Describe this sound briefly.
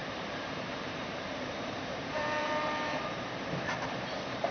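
Steady mechanical noise.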